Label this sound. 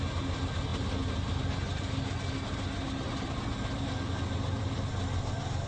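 diesel locomotive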